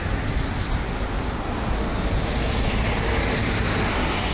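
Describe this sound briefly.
Street traffic.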